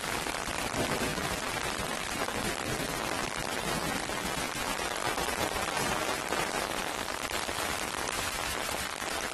Innstraße, Innsbruck, Österreich - Rain on the umbrella
thunder and arin in the park, vogelweide, waltherpark, st. Nikolaus, mariahilf, innsbruck, stadtpotentiale 2017, bird lab, mapping waltherpark realities, kulturverein vogelweide